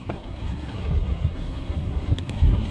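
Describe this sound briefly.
Mountain bike riding a forest trail: tyres rolling over dirt and stones, with a continual clatter of knocks and rattles from the bike over bumps and wind buffeting the action camera's microphone.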